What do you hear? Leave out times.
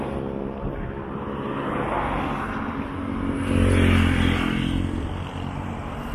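Road traffic passing close by on a busy multi-lane road bridge: cars and vans swell up and fade away one after another with tyre noise and engine hum.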